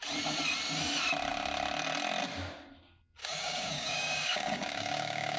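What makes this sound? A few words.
cordless drill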